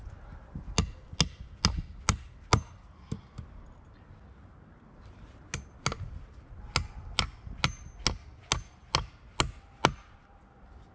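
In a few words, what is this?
wood chopping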